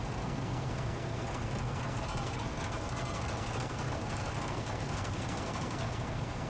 ventilation shaft from an oil shale mine 70+ meters below
Ida-Virumaa, Estonia, July 2010